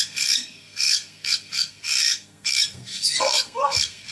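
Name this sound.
cockatiel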